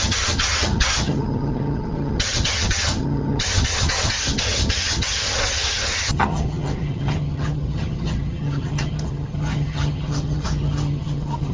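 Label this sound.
spray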